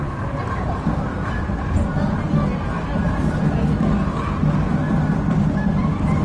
Soundscapes > Urban
Street sounds in downtown Chicago, including a drummer playing buckets, a saxophonist, cars, street noise.